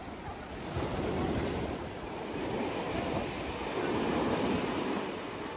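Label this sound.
sea waves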